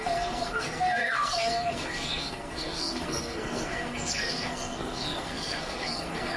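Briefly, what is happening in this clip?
Tame thrush giving scattered short chirps and a couple of quick falling calls, with light taps on the plate as it pecks at the food.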